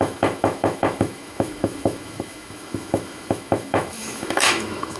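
Quick light taps of a small stick dabbed against a foamiran petal on a tabletop, about five a second for two seconds, then slower and scattered. A single louder knock comes near the end.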